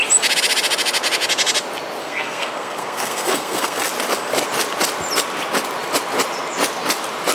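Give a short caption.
Outdoor ambience: birds chirping over a steady background hiss, with occasional brief swells of noise and runs of rapid clicks.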